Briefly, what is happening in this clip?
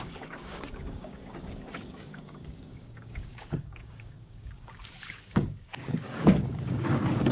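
Aluminum canoe moving through the water with small waves lapping against the hull.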